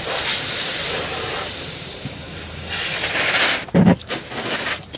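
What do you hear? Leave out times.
Hand car wash.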